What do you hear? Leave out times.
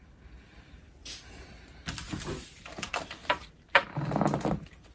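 Fabric rustling with small irregular metallic clicks and clinks as a zipper panel and its metal zipper pull are handled.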